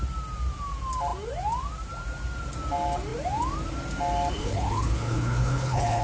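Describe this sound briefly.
Ambulance siren wailing while driving, heard from inside the cab.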